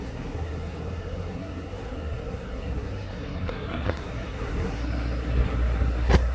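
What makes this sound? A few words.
motor hum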